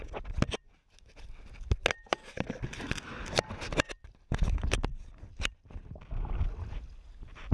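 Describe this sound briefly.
Irregular knocks and scrapes of a camera against a plastic sit-on-top kayak, with water sloshing and a low rumble of handling noise on the microphone.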